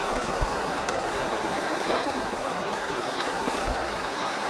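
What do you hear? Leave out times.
Mountain creek rushing steadily as a hiker wades through deep water, legs splashing.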